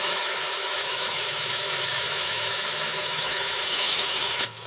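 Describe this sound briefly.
Potato sticks deep-frying in hot oil.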